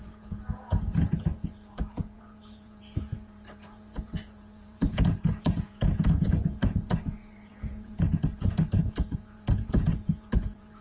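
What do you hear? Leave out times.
Typing on a computer keyboard in irregular bursts of rapid key clicks with short pauses between them, over a faint steady low hum.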